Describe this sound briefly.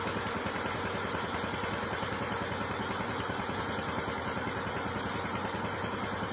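Engine of a pompong, a wooden motorboat laden with logs, running steadily at an even pitch as the boat moves along a canal.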